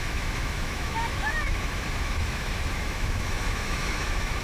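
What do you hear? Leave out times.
Rushing whitewater of the Ganges rapids around an inflatable raft, with wind buffeting the action-camera microphone.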